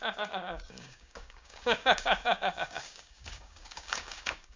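A man's voice speaking in two short stretches, then the crinkling of trading-card foil pack wrappers and plastic wrap being handled, a quick run of crackles near the end.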